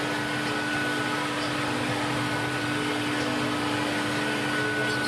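ATS-series CNC wood router running: its electric spindle gives a steady high whine over an even mechanical hiss.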